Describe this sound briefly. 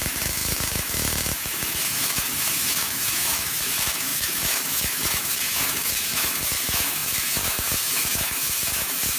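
Fiber laser cutting machine cutting sheet metal: a loud, steady hiss with dense, rapid crackling from the cut, and a few sharper pops.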